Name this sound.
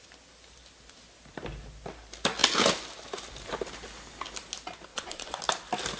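card pack wrapper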